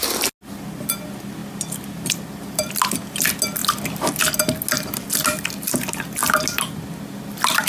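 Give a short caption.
Slime being squeezed, pressed and stretched by hand: wet squishing with many small, sharp clicking pops of trapped air.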